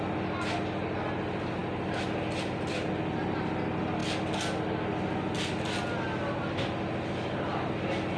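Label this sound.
spray bottle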